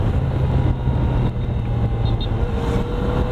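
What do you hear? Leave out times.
Motorcycle engine running under way over a dense rush of wind and road noise, its pitch rising and falling with the revs through the bends.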